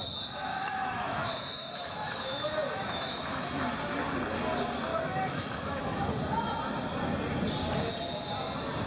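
Volleyball players and spectators calling out and talking over one another, with a ball bouncing on the court and brief high sneaker squeaks on and off.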